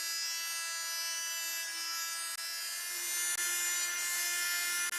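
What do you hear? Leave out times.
Thickness planer running with a laminated oak panel fed through it, the cutterhead planing the board.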